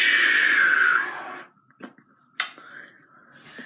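A long, loud breathy exhale into the microphone trailing off a laugh, fading out after about a second and a half. Then two light clicks, about half a second apart, and near quiet.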